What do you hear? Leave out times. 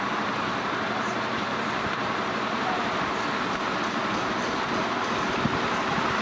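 Steady road noise from a moving car: tyre roar, engine hum and wind, heard from inside the car, with a few small ticks.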